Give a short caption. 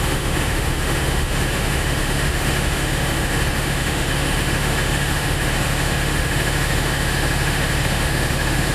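Engine running steadily with a low hum, under a continuous hiss of water spray and wind.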